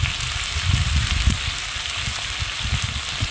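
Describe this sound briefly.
Whole rohu fish frying in oil on a large flat griddle, sizzling steadily, while a metal spatula scrapes and pats masala paste over it.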